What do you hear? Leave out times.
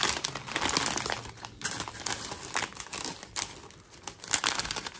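The foil-lined plastic wrapper of an instant ramen packet crinkles and rustles as it is handled and torn open.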